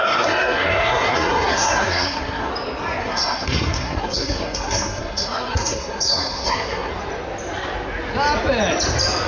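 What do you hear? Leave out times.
Basketball game in play on a hardwood gym court: a ball dribbling and players' and spectators' voices calling out, echoing in the large gym.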